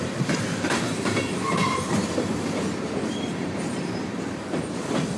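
Freight train of tank cars and boxcars rolling past at close range and across a low bridge just overhead. A steady rumble runs under irregular clacks of steel wheels over the rail joints.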